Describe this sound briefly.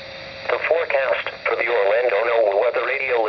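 NOAA Weather Radio broadcast voice reading the forecast, heard through a weather alert radio's small speaker. A brief gap of static hiss comes first.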